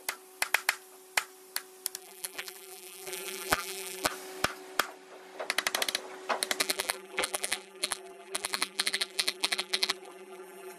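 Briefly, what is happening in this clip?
A hand chisel cutting a dovetail joint in red hardwood, giving many sharp clicks and knocks over a faint steady hum.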